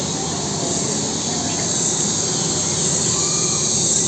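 A steady, high-pitched insect chorus, unbroken throughout.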